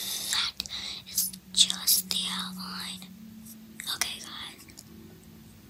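A girl whispering, with no words made out, over a faint steady hum; the whispering stops about four and a half seconds in.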